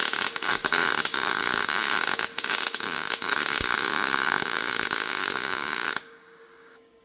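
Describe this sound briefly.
MIG welder arc on 0.8 mm wire sizzling and crackling as it plug-welds a sheet-metal repair patch through three drilled-out spot-weld holes.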